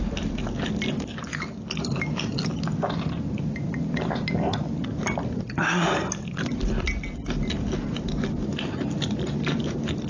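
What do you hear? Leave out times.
Close-miked chewing with small crunches: a mouthful of cucaron, a macaron with a crisp cookie base and chewy filling, chewed with the mouth closed.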